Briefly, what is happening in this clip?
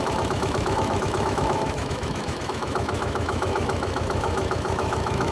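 Zetor 25 K tractor's two-cylinder diesel engine running with a steady, rapid chugging.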